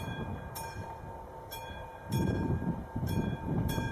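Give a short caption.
Classic mechanical bell of an AŽD 71 level-crossing warning signal ringing in steady, evenly spaced strokes while a train approaches and passes.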